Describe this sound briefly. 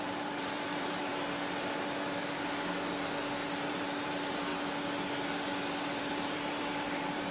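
Vacuum cleaner running steadily as its long wand sucks cobwebs from the wall-ceiling corners, a continuous rushing hiss with a steady hum.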